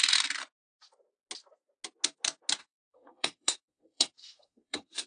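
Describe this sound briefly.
Small magnetic balls clicking and snapping together as rods and blocks of them are pressed onto a model, in a run of sharp separate clicks.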